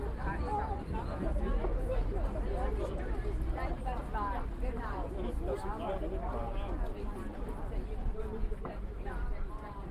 Wochenmarkt, Hamm, Germany - Cafe Stall...
… talking a coffee at a stall at the edge of the market… children playing around their chatting parents… the flower stall across is packing up…
… eine Kaffeepause am Rande des Markts… Kinder spielen um ihre quatschenden Eltern herum… der Blumenstand gegenüber packt zusammen…